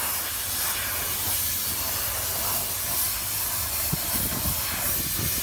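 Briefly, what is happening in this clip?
Handheld steam cleaner gun jetting steam in a steady, loud hiss.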